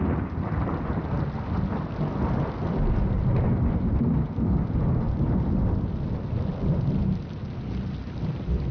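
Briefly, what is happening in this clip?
Steady rain.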